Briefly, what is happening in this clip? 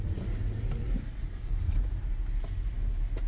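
Inside the cabin of a BMW iX M60 electric SUV driven hard on wet pavement: a steady low rumble of tyres and road, with faint tones rising and falling as the car speeds up and slows, and a few short knocks.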